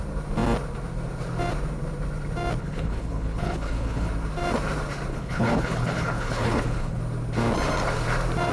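Jeep engine running steadily at a low crawl, heard from inside the cab, with short knocks about once a second as the tyres work over the wet, rocky creek bed.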